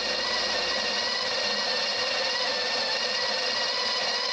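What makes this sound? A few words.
coffee grinder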